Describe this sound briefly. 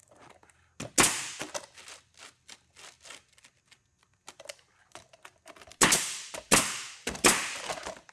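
Pneumatic roofing nailer firing into asphalt shingles.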